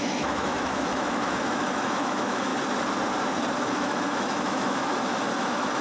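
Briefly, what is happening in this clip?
TIG welder arc on steel plates.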